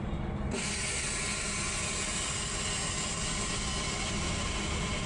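OCA bubble remover's pressure chamber venting its compressed air. A loud hiss starts suddenly about half a second in, holds steady for about four and a half seconds and cuts off: the pressure is let out at the end of the cycle so the door can be opened.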